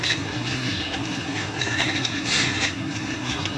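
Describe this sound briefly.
Oiled jackfruit leaves rustling and crinkling in short, scattered strokes as they are rolled by hand into cones, over a faint steady hum.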